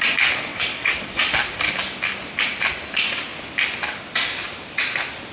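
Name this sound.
ski poles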